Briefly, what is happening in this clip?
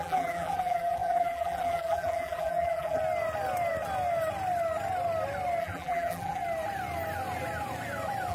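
Emergency vehicle siren sounding continuously, a wavering wail that turns into a rapid, fast-repeating yelp, over a low engine hum.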